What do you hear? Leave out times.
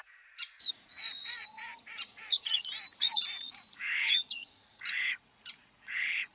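Several birds singing and calling at once.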